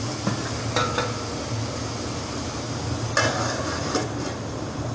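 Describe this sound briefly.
Ridge gourd sizzling softly in a metal pot over a gas burner, with several sharp metal clinks against the pot.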